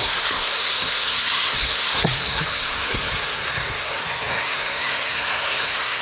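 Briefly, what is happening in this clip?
N and Z scale model trains running on their track: a steady, high, hissing whir that swells and fades a few times, with a few faint clicks.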